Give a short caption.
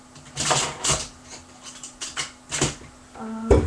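Rummaging noises: a scattered series of knocks and clatters as things are handled and moved.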